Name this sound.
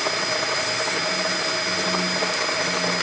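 lathe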